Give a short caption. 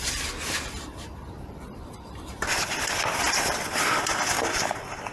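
Hand work on engine parts: scattered clicks and knocks of metal parts and tools, with stretches of rubbing and rustling between them.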